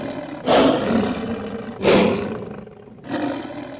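The MGM studio logo's recorded big-cat roar, sounding four times in a row, each roar starting loud and then fading.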